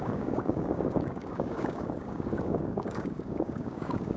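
Lake water splashing and lapping against the hull of a plastic kayak as it is paddled through small waves, heard up close as an irregular crackle, with wind buffeting the microphone underneath.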